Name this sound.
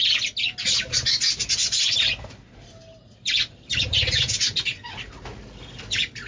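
budgerigar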